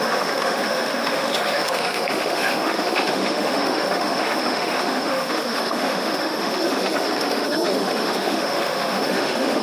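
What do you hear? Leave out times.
Boat motor running steadily with a high, even buzz that sounds like a fly.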